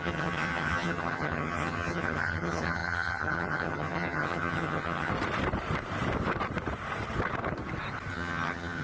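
Loud, steady deck noise on a ship: machinery rumble mixed with wind on the microphone, with a brief pitched sound about two and a half seconds in.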